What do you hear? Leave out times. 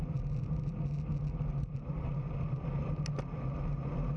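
Steady rush of wind and tyre noise on a bicycle-mounted action camera riding at speed on an asphalt road, mostly a low rumble that holds even throughout.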